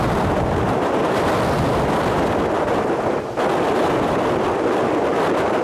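Wind blowing across the microphone: a loud, steady rushing rumble that eases briefly a little past halfway.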